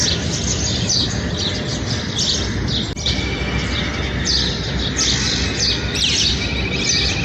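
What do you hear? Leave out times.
Birdsong: many quick high chirps, with a few short trills, over a faint steady hiss.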